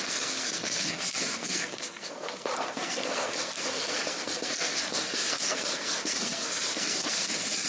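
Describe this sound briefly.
A pen scratching and scribbling on a paper notebook cover in quick, dense strokes.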